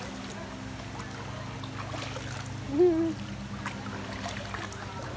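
Steady low mechanical hum with faint trickling water at a mud-spa pool. A short hummed voice sound, rising then held briefly, comes about two and a half seconds in and is the loudest thing heard.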